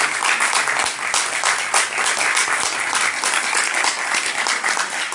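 Audience applauding, many hands clapping together, slowly dying down toward the end.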